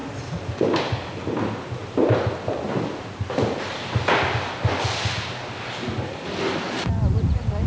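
Footsteps knocking on a wooden floor, about seven hollow steps at walking pace. Near the end the sound gives way to a low wind rumble on the camcorder microphone.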